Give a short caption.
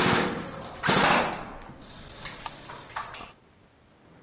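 Airsoft rifles firing full-auto in three loud bursts.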